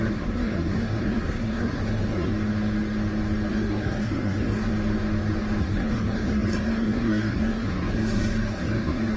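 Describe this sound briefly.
Steady low mechanical hum with a constant pitch, joined a few times by faint, brief high-pitched sounds.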